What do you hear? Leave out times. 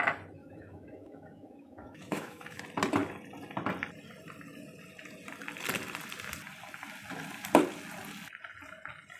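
A run of quiet kitchen handling sounds, with knocks, clinks and liquid splashes of food and dishes being handled, broken by short cuts to dead silence.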